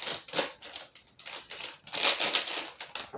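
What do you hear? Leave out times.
Small jewellery packaging being handled and unwrapped.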